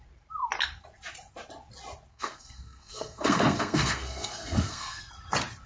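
Paper shop towel rustling as it is rubbed over the oily valve cover and ignition coils, with a few light clicks and knocks from handling parts about half a second in and near the end.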